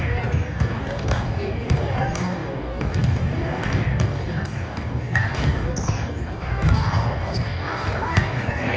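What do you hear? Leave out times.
Several basketballs bouncing on a hardwood gym floor during warm-ups: many irregular, overlapping thuds, echoing in the large gym, over indistinct chatter of voices.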